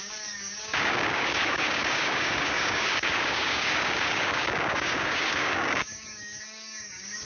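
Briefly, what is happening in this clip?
12 V 775 DC motor spinning an abrasive grinding disc. It runs with a steady whine whose pitch sags whenever steel is pressed against the wheel. Two loud spells of grinding hiss come as the steel bites into the disc.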